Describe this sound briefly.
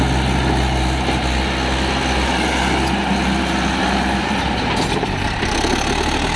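Swaraj 843 XM tractor's diesel engine running as it pulls a loaded trolley through deep mud.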